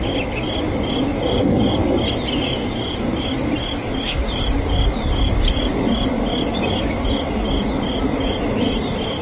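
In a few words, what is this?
insect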